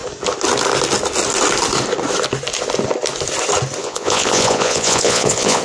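Packaging crinkling and rustling as hands rummage in a torn padded paper mailer and draw out an item wrapped in plastic. The crackling is continuous, with louder flurries about a second in and again near the end.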